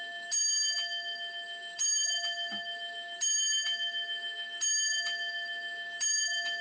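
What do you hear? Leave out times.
Longcase clock movement striking eleven o'clock on its bell: after a few clicks.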